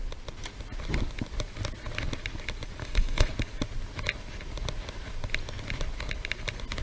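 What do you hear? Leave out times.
Wind buffeting the microphone of a camera riding on a moving bicycle: a low, rumbling rush with a steady stream of small clicks and rattles.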